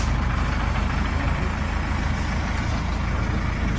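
Diesel minivan engine idling steadily, just serviced with fresh engine oil and a new air filter.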